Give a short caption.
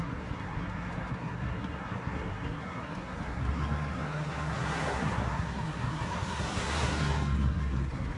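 Wind buffeting the microphone over steady street traffic noise.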